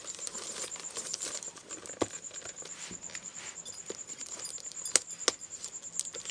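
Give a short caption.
Plastic courier mailer crinkling and rustling as hands pull and tear it open, with scattered sharp crackles and snaps of the plastic.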